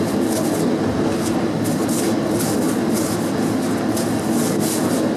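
1988 Fleer baseball cards being flipped through by hand, the cardboard cards sliding and rustling against one another in a series of soft, short swishes. A steady low hum runs underneath.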